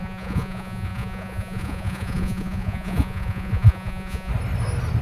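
Heavy diesel engines of tracked excavators running in a steady low drone, with a couple of faint knocks.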